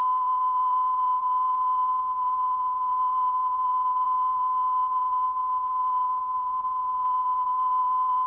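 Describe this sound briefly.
Steady 1 kHz line-up test tone that accompanies colour bars: one unbroken pure beep at a constant level, with a faint low hum beneath it.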